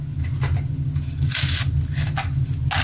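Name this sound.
biscuit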